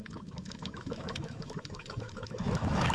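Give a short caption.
Scuba diver breathing through a regulator underwater.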